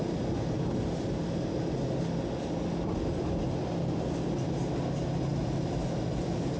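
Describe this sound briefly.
Inside a Toronto Flexity Outlook streetcar: a steady electrical hum over a low rumble of the car and rails.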